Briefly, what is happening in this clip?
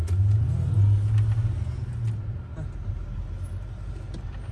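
Engine and road rumble of a Land Rover SUV heard inside its cabin while it drives in slow traffic.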